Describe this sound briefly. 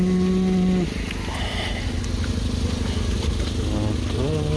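A motor vehicle engine idling close by, a steady low rumble.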